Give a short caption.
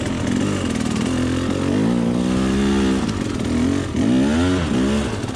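Off-road dirt bike engine running under load, revving up and down again and again, its pitch climbing and dropping as the throttle is opened and closed.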